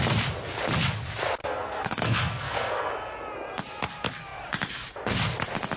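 Battle gunfire and explosions: three heavy blasts with rumbling tails in the first half, a short falling whine around the middle, then a run of sharp rifle and machine-gun shots, several in quick succession near the end.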